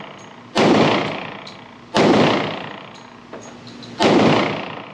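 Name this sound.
pistol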